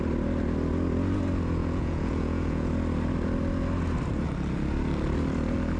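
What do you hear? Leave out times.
Honda CRF450RX dirt bike's single-cylinder four-stroke engine running at trail speed.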